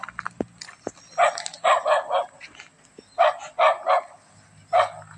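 Dog barking repeatedly, in quick runs of several barks with short pauses between them.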